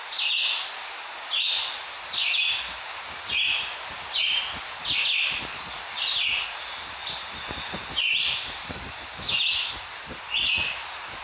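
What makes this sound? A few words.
bird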